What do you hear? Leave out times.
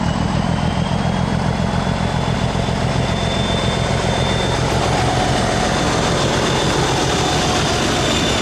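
Diesel locomotive engine running steadily and heavily.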